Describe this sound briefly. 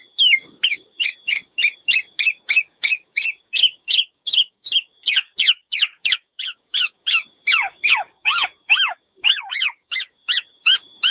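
Black-naped oriole (kepodang) calling noisily.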